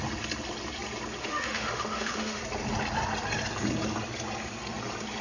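Kitchen faucet running a steady stream of water into a partly filled sink.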